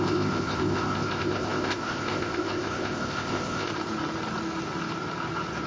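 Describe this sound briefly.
Electric countertop blender running steadily at full speed, its motor whirring with a constant high whine over a lower hum as it churns a thick milk drink made with sweetened condensed milk.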